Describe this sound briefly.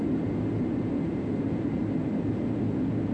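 Steady airliner cabin noise, the hum of the jet engines and rushing airflow heard from inside the passenger cabin during the descent.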